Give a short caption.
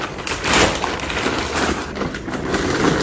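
Thin plastic bag rustling and crinkling in irregular crackles as it is pulled off a chainsaw.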